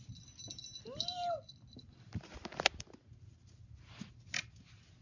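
A short meow, rising then falling in pitch, about half a second in. Then come a few light knocks and soft rustles as plush toys are handled on carpet.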